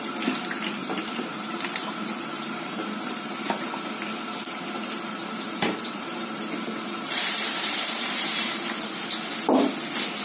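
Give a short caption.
Kitchen worktop handling: scattered knocks and clinks of glass jars and dishes.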